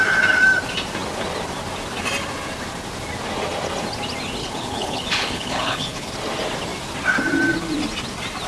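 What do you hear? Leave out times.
Light clicks and taps of copper tubing and a soldering iron being handled on a workbench, with a few short bird chirps and coo-like calls behind them.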